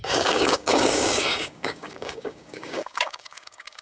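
Close-miked eating sounds of a man chewing a raw oyster. A loud, noisy stretch of mouth noise in the first second or two gives way to quiet, wet chewing clicks on the firm oyster flesh.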